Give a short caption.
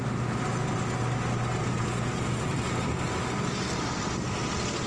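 Steady low drone of heavy diesel machinery running without a break, with faint steady whining tones above it.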